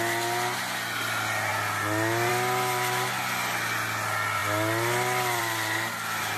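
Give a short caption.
Petrol brush cutter engine with a homemade rice-cutting attachment, running steadily.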